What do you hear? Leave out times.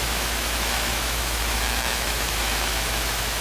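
In-flight cabin noise of a Luscombe 8A light plane: an even, steady hiss of engine and airflow with a low hum underneath.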